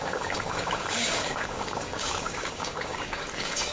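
Thick curry gravy bubbling at a boil in a wok, with a metal spatula clinking and scraping against the pan as it is stirred. There is a brief louder hiss about a second in.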